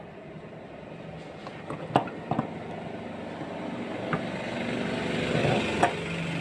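A steady engine-like drone that slowly grows louder, with a few sharp clicks from copper tubing being handled. It cuts off suddenly at the end.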